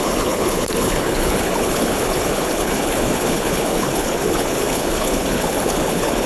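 Steady rush of flowing river water, with a single sharp click about half a second in.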